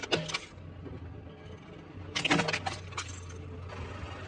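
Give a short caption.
Hard plastic toys cracking and crunching under a car tyre in repeated clusters of snaps and crackles, over the car's engine running low.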